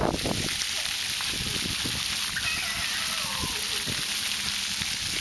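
Splash-pad fountain jets spraying water onto the pavement, a steady hissing patter, with a short low thump right at the start.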